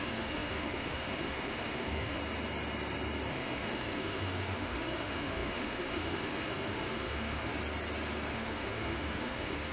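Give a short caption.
Pressure washer running steadily, its wand's jet spraying water onto the base of a storage tank and the ground beneath it.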